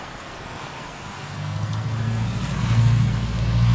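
A running engine's low, steady hum swells in about a second in and stays loud.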